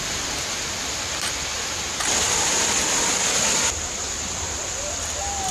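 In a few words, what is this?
outdoor ambience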